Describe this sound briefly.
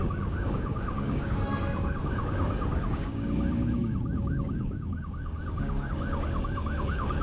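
Police motorcycle siren sounding a fast, continuous rising-and-falling yelp, over a low rumble of engine and wind from a motorcycle riding at speed.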